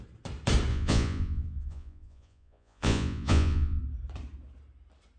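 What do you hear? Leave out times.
Boxing gloves punching a hanging heavy bag. A quick run of lighter punches comes first.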